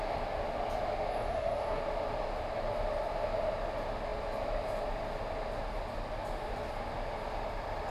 Sanchong District, New Taipei City - Luzhou Line
from Daqiaotou Station to Luzhou Station, Binaural recordings, Zoom H6+ Soundman OKM II